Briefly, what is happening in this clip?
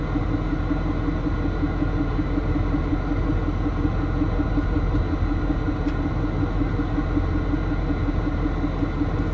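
Tow truck engine idling steadily.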